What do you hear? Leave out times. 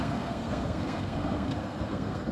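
Tractor pulling a Krone BiG Pack 1290 HDP XC high-density large square baler through straw.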